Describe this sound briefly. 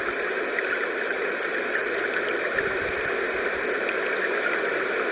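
River water running over a stony bed at the shore: a steady rushing, with faint low rumbles coming and going.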